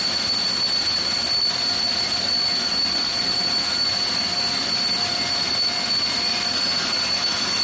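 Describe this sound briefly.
Vickers Vanguard airliner's Rolls-Royce Tyne turboprop engines running on a ground run: a steady roar with a strong high-pitched whine, and fainter tones that slowly climb in pitch.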